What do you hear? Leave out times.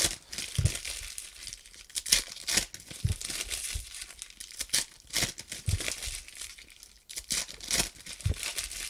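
Foil trading-card pack wrappers crinkling and tearing as packs are ripped open and handled.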